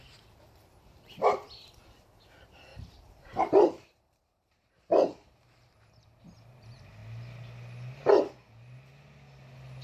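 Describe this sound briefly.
Boerboel barking.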